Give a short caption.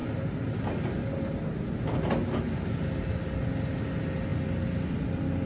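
Sumitomo hydraulic excavator working: its diesel engine runs steadily under a steady whine that drops out now and then and wavers in pitch.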